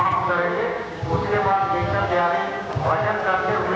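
A man's voice in drawn-out phrases, with some notes held for a moment.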